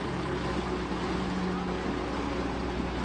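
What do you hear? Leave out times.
Diesel engine of a half-cab, open-platform London RT-type double-decker bus, running steadily as the bus pulls slowly past.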